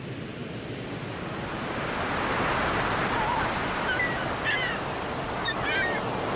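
Sea waves breaking and washing on a beach, fading in and growing louder, with birds giving short chirping calls several times in the second half.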